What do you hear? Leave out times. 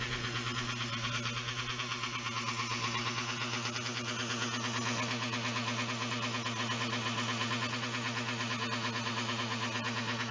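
Rovan 71cc two-stroke engine in a large-scale RC buggy idling steadily at an even pitch while its carburetor is being tuned with a screwdriver.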